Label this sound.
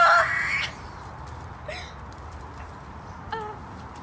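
voice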